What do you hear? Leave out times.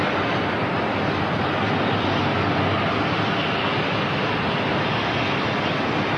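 Steady, even rushing noise at a constant level, with no distinct events.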